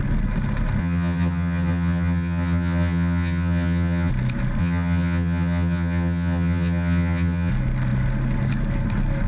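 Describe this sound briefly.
Engine of an off-road vehicle running close to the microphone as it drives a dirt trail, its pitch rising and falling with the throttle.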